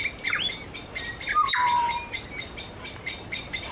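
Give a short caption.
Wild birdsong: a steady run of quick chirps and clicks.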